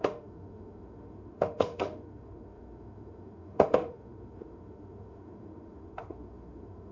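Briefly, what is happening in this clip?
Sharp wooden clacks from a wooden whack-a-mole cat toy as a cat paws at its pop-up mice and side levers. About a dozen knocks come at uneven intervals, several in quick pairs or threes.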